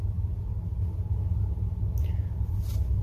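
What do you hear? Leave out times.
Low, steady background rumble.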